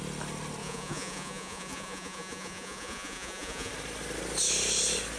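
Sport motorcycle engine, a Kawasaki ZX-6R inline-four, running steadily at low revs while the bike rolls at walking pace, with a short hiss about four seconds in.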